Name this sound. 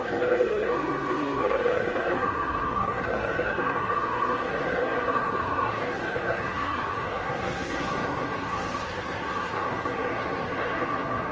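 siren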